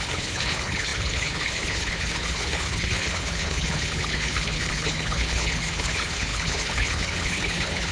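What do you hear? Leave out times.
Steady rushing hiss of pond water heard through a submerged camera, with a low rumble underneath and faint scattered ticks.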